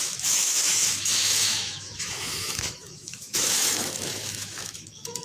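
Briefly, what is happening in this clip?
Woven plastic feed sack and its thin plastic liner rustling and crinkling as they are handled and opened.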